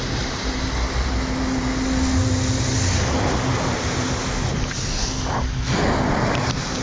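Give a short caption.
Flyboard water jets rushing steadily, with wind buffeting the microphone, over a steady hum from the jet-ski engine pumping water up the hose.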